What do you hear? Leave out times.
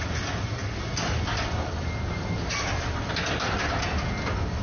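Legacy 850 belt-drive garage door opener raising a Northwest Door 502 sectional door, running quietly with a steady low hum. Scattered clicks come from the door sections and rollers moving up the tracks.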